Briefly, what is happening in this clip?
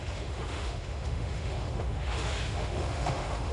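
Water splashing and trickling as African elephants wade and drink and a calf swims among them, with a few sharper splashes scattered through, over a steady low rumble.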